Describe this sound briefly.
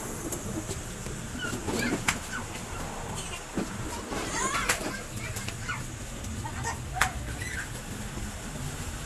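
Outdoor background noise with faint voices and a few short, high chirps scattered through it.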